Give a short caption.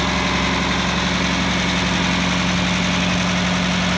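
John Deere 4520's six-cylinder diesel engine idling steadily.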